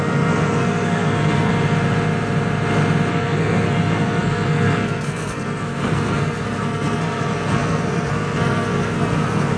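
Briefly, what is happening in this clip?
Excavator's diesel engine running steadily under load, heard from the operator's cab, as its bucket pushes a vibratory roller compactor up a steep dirt road.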